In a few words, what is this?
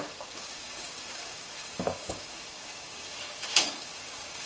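kitchen utensils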